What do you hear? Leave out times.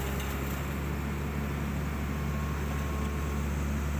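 Hydraulic excavator's diesel engine running steadily, heard from the operator's cab while the boom and bucket dig mud from a drainage ditch. The engine note rises and falls slightly now and then as the machine works.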